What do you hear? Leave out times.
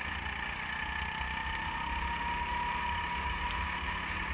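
Go-kart engine running under the driver, its revs climbing and dropping several times as the kart drives through the corners, over a heavy low rumble.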